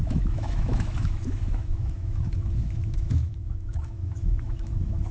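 Bow-mounted electric trolling motor running with a steady hum, over an uneven low rumble of wind on the microphone and a few light knocks.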